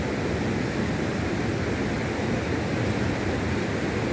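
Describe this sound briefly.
The Rhine Falls: a steady rush of white water pouring over the falls, with no change throughout.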